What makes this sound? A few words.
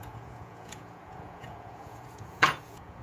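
clock parts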